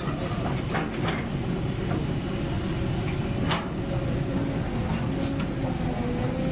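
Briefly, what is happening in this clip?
Heavy construction machinery running steadily with a low rumble, broken by several sharp metal clanks and knocks.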